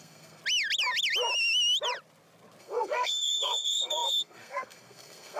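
Shepherd's whistle commands to a working sheepdog: two high-pitched whistles, each wavering up and down and then held steady. The first comes just under a second in, the second about three seconds in, with short lower animal calls between and after.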